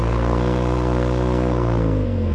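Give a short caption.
UTV engine under repeated throttle.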